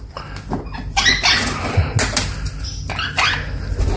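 A monk parakeet giving a few short, scratchy calls, starting about a second in.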